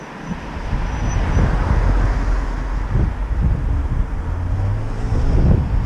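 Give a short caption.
Street traffic noise: cars passing on a town road.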